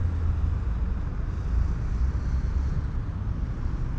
between Via Francesco Salata and Via dell'Istria, Trieste - heavy car traffic and seagulls
stairs walk from Via Francesco Salata to Via dell'Istria
Trieste, Italy, 6 September 2013